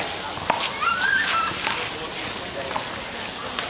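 Players' voices calling in the background across an outdoor handball court, with a couple of sharp knocks about a second apart.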